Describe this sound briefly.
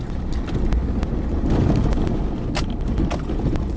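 Vehicle driving slowly over a rough dirt road, heard from inside the cab: a steady low rumble with a bunch of keys jingling and clinking in irregular bursts.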